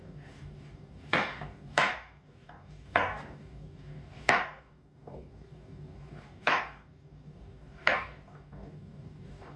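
Kitchen knife chopping hard raw squash into cubes on a plastic cutting board: about seven sharp knocks at uneven intervals, with a faint steady hum behind.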